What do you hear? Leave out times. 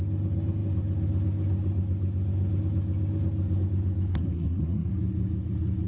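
Nissan 350Z's 3.5-litre V6 on its first start-up after the intake manifold was refitted.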